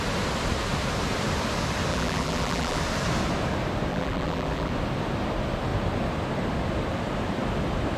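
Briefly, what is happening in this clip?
Mountain stream rushing in cascades over boulders.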